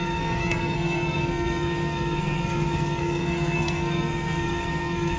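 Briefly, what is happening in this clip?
Cabin noise of a taxiing Citilink airliner.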